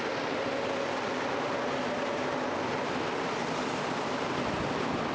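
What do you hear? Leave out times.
Montreal Metro MR-63 rubber-tyred train pulling out of the station into the tunnel: a loud, steady rush of running noise with a faint humming tone under it.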